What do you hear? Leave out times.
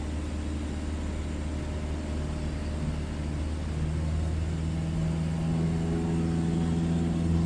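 Cessna 152's four-cylinder Lycoming engine and propeller running steadily in cruise, heard from inside the cabin.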